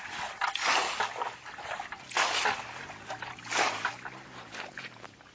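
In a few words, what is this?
water splashing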